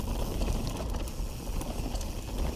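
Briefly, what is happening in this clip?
YT mountain bike riding down a leaf-covered dirt singletrack: knobbly tyres rolling and crunching over dry leaves and bumps, with the chain and frame rattling and clicking all the way, over a constant low rumble.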